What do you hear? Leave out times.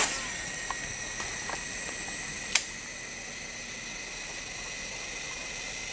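Forest insect chorus: several steady, shrill high-pitched tones.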